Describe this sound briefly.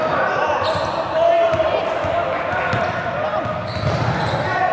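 A basketball being dribbled on a hardwood gym floor during a game, with indistinct shouts and chatter from players and spectators echoing in the hall. There are a couple of brief high sneaker squeaks.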